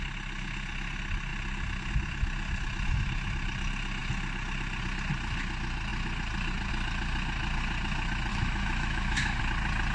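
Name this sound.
tractor engine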